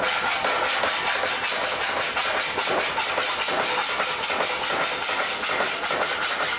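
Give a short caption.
Hand file stroked over a planished TIG weld on a sheet-metal fender: metal scraping on metal in a fast, even rhythm as the file knocks down the high spots and shows up the low ones.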